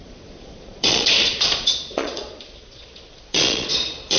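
Airsoft gunfire: a quick run of six or seven sharp cracks and smacks about a second in, then three more near the end.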